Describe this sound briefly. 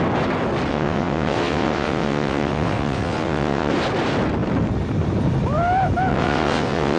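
Rushing wind buffeting the microphone during a fast zipline ride.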